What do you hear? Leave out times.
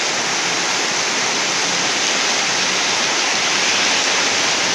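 Heavy rain pouring steadily onto a street and trees.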